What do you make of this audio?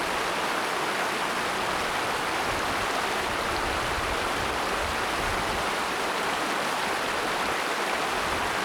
Soundscapes > Nature
WATRFall Urban Creek morning after rain
Urban creek flowing over rocks after a night of rain. Creek flowing to the left, mic pointed across and around 30 degrees to the left. It was a windy day so applied a HP Eq in iZotopeRX to remove noise and wind.